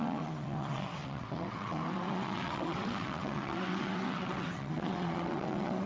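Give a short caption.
Rally car engine revving hard as the car accelerates and changes gear, its pitch repeatedly climbing and dropping.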